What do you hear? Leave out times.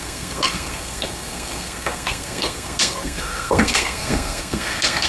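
Irregular light clicks and knocks as a wooden table is set and shifted on a small drill press's table and its Magswitch magnetic bases are switched on to lock it down.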